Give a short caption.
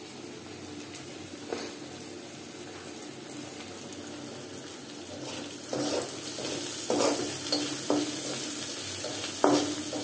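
Sliced onions and green chillies sizzling in oil in a heavy black karai, stirred with a steel spatula.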